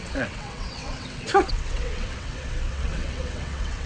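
Outdoor background with a low rumble, a brief voice-like sound near the start and one short, sharp cry about one and a half seconds in.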